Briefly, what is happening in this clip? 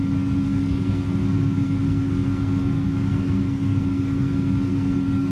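Jet airliner cabin noise while taxiing: the engines at taxi power make a steady low rumble with a constant hum over it.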